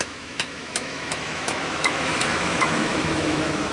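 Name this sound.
knife chopping wood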